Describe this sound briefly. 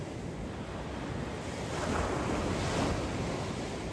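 Sea surf washing onto a sandy beach, with wind buffeting the microphone.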